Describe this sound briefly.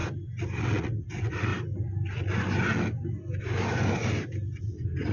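A bare hand scraping and clawing through thick, powdery freezer frost.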